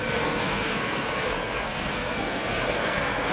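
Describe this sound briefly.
Jet engines of an Airbus A320-family airliner at takeoff thrust during the takeoff roll and lift-off: a steady loud roar with a high whine that slowly falls in pitch.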